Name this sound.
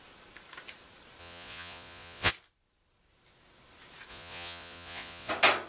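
chocolate mold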